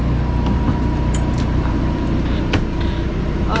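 Motorhome air conditioner running with a steady hum, and a few light knocks of movement about a second and a half and nearly three seconds in.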